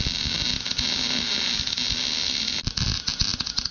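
Wire-feed welder arc crackling and sizzling while a bead is laid on a steel expanded-metal grate. The arc drops out briefly about three seconds in, then strikes again.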